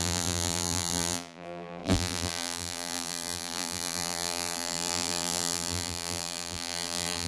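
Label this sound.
MIG welder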